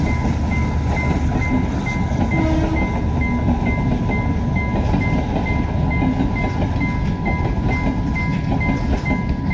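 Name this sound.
train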